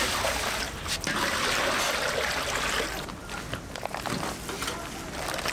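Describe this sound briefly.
Water poured from a metal pot into steel trays and a large steaming stockpot, splashing and gushing in several separate pours.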